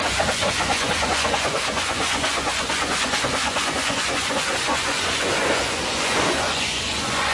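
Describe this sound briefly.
Hot-water pressure washer jet spraying a semi truck's chassis, wheel arch and side panels: a steady hiss of water striking metal and plastic.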